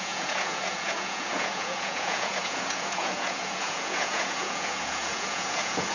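Steam locomotives standing and creeping at a station: a steady hiss of escaping steam with no exhaust beat.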